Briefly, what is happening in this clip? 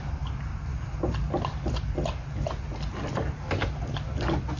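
Two dogs, an Alaskan malamute and a Siberian husky, eating steak and scrambled eggs from bowls: chewing, with irregular short clicks and smacks.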